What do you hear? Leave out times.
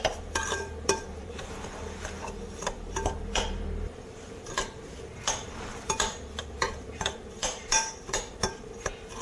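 Metal spoon clinking and scraping against a glass bowl while stirring oil-coated fine semolina.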